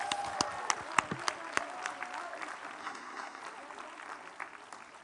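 A congregation applauding, the clapping gradually thinning and fading away.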